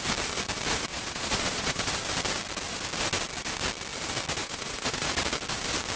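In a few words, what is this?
radio static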